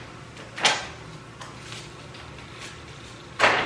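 Two sharp knocks of hard objects being handled, one about a second in and a louder one near the end, over a steady low hum.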